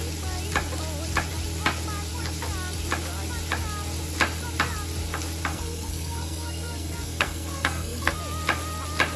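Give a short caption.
Chef's knife chopping garlic on a plastic cutting board.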